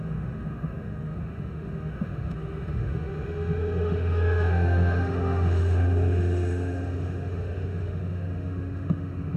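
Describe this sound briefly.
Steady outdoor rumble with a motor vehicle going by.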